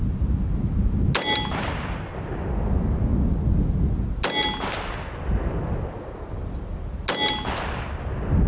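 Three shots from a CMMG Banshee 5.7x28mm AR pistol, about three seconds apart, each echoing off the range and carrying a brief metallic ring from steel targets at 100 yards. Wind rumbles on the microphone throughout.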